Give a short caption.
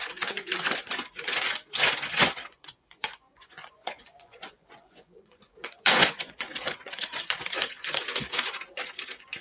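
Clear plastic zip-lock freezer bags crinkling as they are handled, opened out and stood upright. There are two long bouts of dense crackling with a sparser run of ticks between them.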